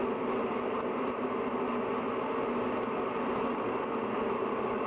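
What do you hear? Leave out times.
Bathroom exhaust fan running steadily: an even rush of air with a constant hum at a few fixed pitches, unchanging throughout.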